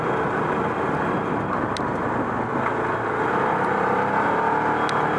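ATV engine running steadily under way on a dirt trail. Two sharp clicks stand out, one about a third of the way in and another near the end.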